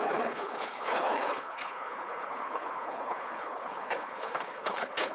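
Plastic bin scraped twice across a concrete driveway as it is pushed into place under the front of the SUV, followed by a handful of light clicks and knocks.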